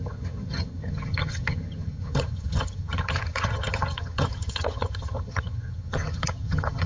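Footsteps crunching over loose stony ground and stones clicking and knocking together as rocks are handled, a few sharp knocks standing out, over a low steady rumble.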